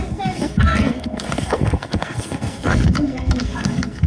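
Irregular knocks and taps, the sound of things being bumped and handled inside a cardboard box, with brief indistinct voices twice.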